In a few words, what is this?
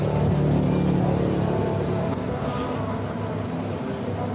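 vehicle engine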